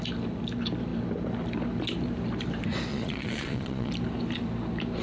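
Close-miked chewing and lip smacking of boiled pork and cabbage eaten by hand, with scattered short wet clicks and a longer squishy, hissy stretch about three seconds in, over a steady low hum.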